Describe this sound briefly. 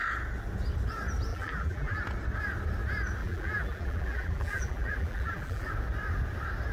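Crow cawing.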